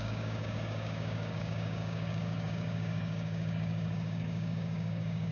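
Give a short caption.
1971 John Deere 3010's four-cylinder gasoline engine running at a steady idle.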